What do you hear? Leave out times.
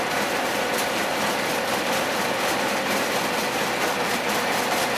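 A Number 1 Lane circular sawmill running, its large circular blade spinning under power from an International UD18 diesel engine while a log is sawn into boards. The mill and engine make a steady, loud mechanical noise with a constant hum.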